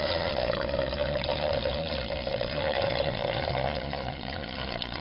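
Water pouring in a steady stream into a Bundeswehr aluminium mess tin of fried minced meat and onions, getting weaker towards the end.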